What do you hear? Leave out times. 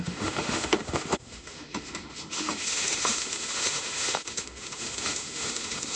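A coffee pod is taken from its box and loaded into a single-serve pod coffee maker, with scattered light clicks and rustles.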